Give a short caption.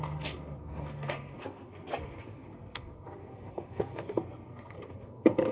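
Handling noise of a foam RC plane being carried and set down on a cluttered workbench: scattered light clicks and knocks.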